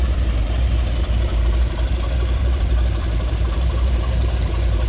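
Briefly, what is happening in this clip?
Heavy diesel train engine running steadily with a deep, even drone.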